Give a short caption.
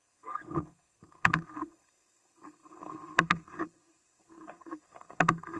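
Underwater swimming sounds from a spearfishing diver.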